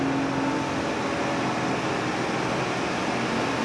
kasinsky Il suono inudibile del desiderio Aprile 2007 Paesaggio Carbon
Ascoli Piceno Province of Ascoli Piceno, Italy